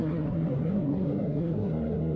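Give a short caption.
Motorcycle engine pulling hard through the gears, its pitch climbing, holding, dropping at a gear change and climbing again.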